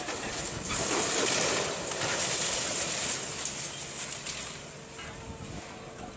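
Brick masonry and debris crashing down as an excavator pulls a wall section apart. The crash builds about half a second in, peaks, then fades away over several seconds, with the excavator's engine running steadily underneath.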